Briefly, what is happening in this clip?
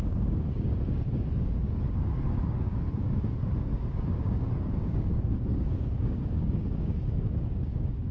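Car engine pulling hard.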